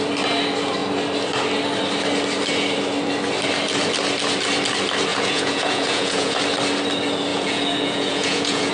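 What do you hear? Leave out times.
Wire whisk beating egg batter in a ceramic bowl.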